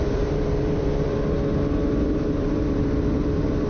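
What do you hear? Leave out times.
Boat outboard motor speeding up.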